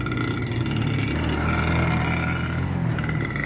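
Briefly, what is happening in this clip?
Off-road engines running at speed on a dirt trail: the engine of the vehicle carrying the camera, close and loud, with a dirt bike ahead. The engine note swells and eases with the throttle several times.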